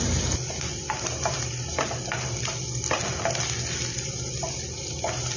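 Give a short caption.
Sliced onions frying in hot oil in a non-stick pan.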